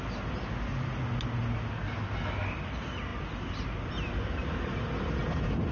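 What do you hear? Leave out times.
Outdoor ambience: a steady low hum of a running vehicle engine.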